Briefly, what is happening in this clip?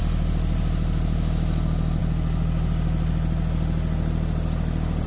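John Deere 5050D tractor's three-cylinder diesel engine running steadily under load, driving a PTO-powered rotavator that churns through the soil.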